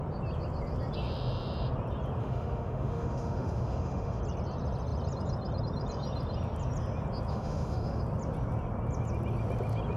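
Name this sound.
bird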